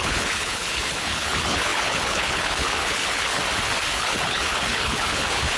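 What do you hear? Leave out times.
Heavy downpour falling steadily on creek water and a wooden boat: an even hiss with a low rumble underneath.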